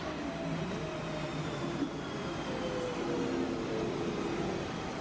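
London Underground Central line train (1992 Stock) pulling into the platform: a loud rumble of wheels on rail with a whine that slowly falls in pitch as it slows, and a short rising tone near the end.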